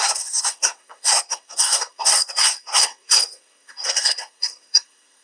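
A threaded brass adapter being unscrewed by hand from the body of a vintage multi tool. The old threads grate in about a dozen short scraping strokes, one per twist, which stop shortly before the end.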